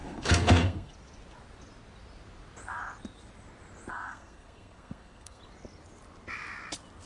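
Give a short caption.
A door being shut: a few clicks and knocks.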